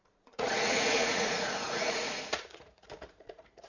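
Countertop blender starting about half a second in and running for about two seconds, pureeing roasted red peppers, roasted garlic and caramelized onion with beer, then stopping with a sharp click. Light clicks and knocks follow as the lid comes off.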